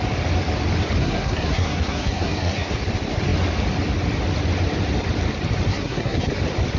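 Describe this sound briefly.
Hurricane wind blowing on the microphone as a steady low rumble, over the rush and wash of rough, wind-driven storm-surge waves.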